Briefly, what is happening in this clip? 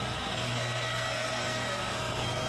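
Electric rotary polisher with a foam buffing pad running steadily on a car's painted door, a constant motor whine over a low hum.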